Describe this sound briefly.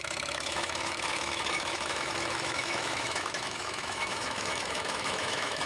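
Mamod TE1A toy steam tractor's small oscillating-cylinder steam engine running under its own steam, giving a fast, steady chuffing with a hiss of escaping steam.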